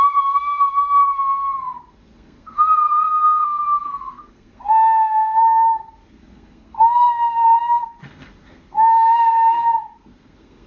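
A child blowing a small toy whistle: five long, steady blasts of about one and a half to two seconds each, with short gaps between them. The first two blasts are a little higher in pitch than the last three.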